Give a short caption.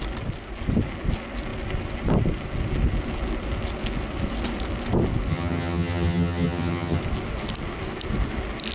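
Riding bicycle: steady wind noise on the microphone and road rumble, with occasional knocks and rattles from the bike's wire-domed cat basket.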